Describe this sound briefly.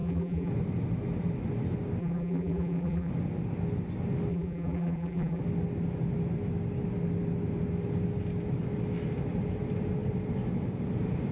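Airbus airliner's jet engines heard from inside the cabin at a window seat over the wing: a loud, steady drone with two low humming tones running through it.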